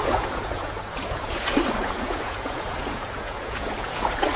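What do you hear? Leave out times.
Water lapping and gurgling against a small boat's hull in irregular little splashes, over a steady low rumble.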